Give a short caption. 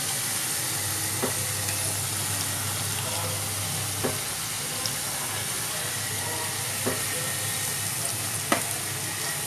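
Potato and onion pakodas sizzling with a steady hiss as they deep-fry in hot oil.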